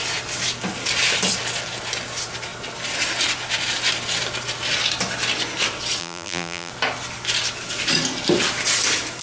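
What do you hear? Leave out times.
Liquid casting resin being stirred and handled in small mixing cups, with scattered clicks, taps and scrapes of a stirring stick against the cup sides.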